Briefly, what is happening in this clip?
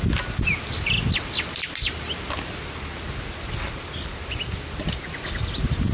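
Small birds chirping against a low outdoor rumble. A few sharp clicks stand out.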